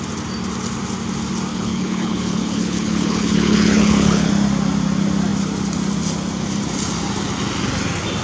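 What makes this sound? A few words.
vehicle engine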